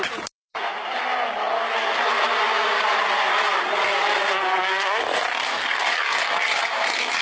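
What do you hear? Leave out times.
Rally car crashing.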